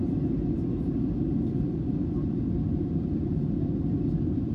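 Steady drone of an airliner's engines and rushing air heard inside the cabin, heavy in the low range with a faint steady hum above it.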